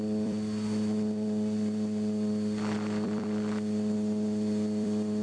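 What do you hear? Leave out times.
Electric motor and propeller of an Art-Tech Diamond 2500 RC motor glider running at a steady pitch, recorded from a camera on board.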